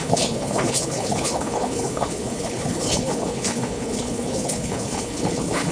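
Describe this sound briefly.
Pork nilaga broth at a rolling boil in a metal pot: steady bubbling with scattered small pops and clicks.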